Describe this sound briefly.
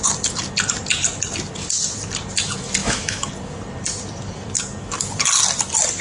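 Close-up eating sounds of marinated crab pieces being bitten and chewed: many irregular sharp crunches and clicks of shell, with wet mouth sounds in between.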